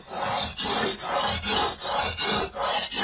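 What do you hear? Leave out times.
Steel knife blade scraping back and forth on a diamond sharpening plate in a Hapstone T1 guided-angle sharpener: a dry rasp on every stroke, in quick, even strokes.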